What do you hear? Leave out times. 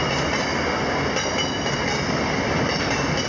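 Ballast hopper wagons of a freight train rolling past: wheels clicking over the rail joints with high steady wheel squeal.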